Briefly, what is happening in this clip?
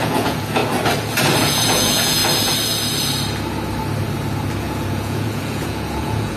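JCB backhoe loader's diesel engine running as its bucket dumps soil.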